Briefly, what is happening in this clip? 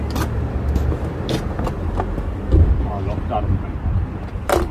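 Door of a Rover P6 being unlatched and opened.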